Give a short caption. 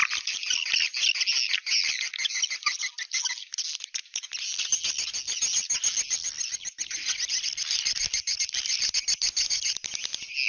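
Swiftlet lure recording: dense, continuous high-pitched twittering chirps and rapid clicking calls of swiftlets, the kind played from a swiftlet house to draw the birds in to nest.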